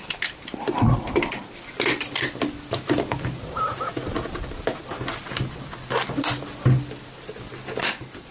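Zeiss Ikon Contaflex Super B camera's removable back being fitted onto the metal body and its locking key on the base turned: a scattered run of sharp clicks and small knocks with light handling rubs between, the loudest clicks near the end.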